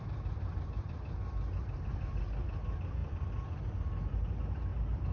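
An engine idling steadily, giving a heavy low rumble.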